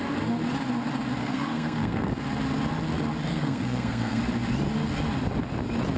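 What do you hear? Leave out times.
Helimax Form 500 quadcopter's four electric motors and propellers buzzing in flight, recorded on board.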